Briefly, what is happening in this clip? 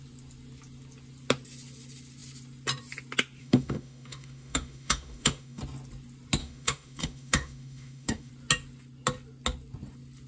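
A metal spoon clinks and scrapes against a glass mixing bowl as cooked rice is stirred together with gochujang, giving a string of sharp taps for much of the time.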